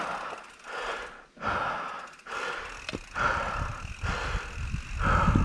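A mountain biker's heavy breathing, a quick hissing breath about once a second, over the low rumble of tyres and wind on the microphone.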